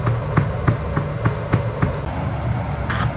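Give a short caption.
Chef's knife slicing a thin egg omelette into fine strips on a marble cutting board.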